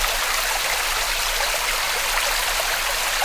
Forest stream New Zealand 02
Forest stream New Zealand
water, field-recording